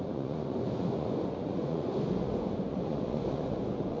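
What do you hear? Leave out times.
Wind rushing over the microphone of a moving bicycle, mixed with street noise.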